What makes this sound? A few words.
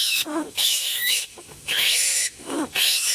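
flying fox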